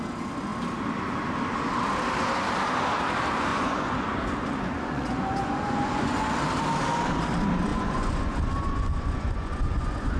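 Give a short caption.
Electric tram pulling away: the traction motors' whine rises in pitch as it gathers speed, over a steady rumble of wheels on rails.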